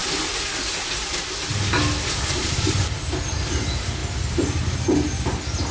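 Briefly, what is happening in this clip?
Sliced onions and whole spices sizzling in oil in an electric rice cooker, stirred with a wooden spatula that knocks lightly now and then; they are being fried toward golden brown.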